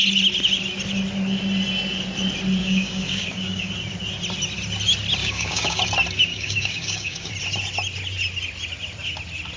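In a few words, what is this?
ducklings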